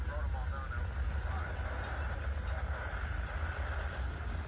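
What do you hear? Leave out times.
Freight train boxcars rolling past, a steady low rumble from the wheels on the rails.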